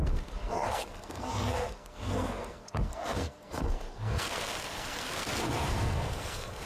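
Knocks and dull thuds of heavy wooden logs being handled and set into a frame, with a few sharp knocks in the first half. These give way to a softer, even rustling in the second half.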